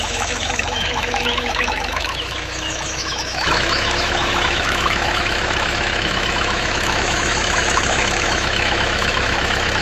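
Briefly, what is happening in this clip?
A small engine running steadily under a dense rush of gushing water.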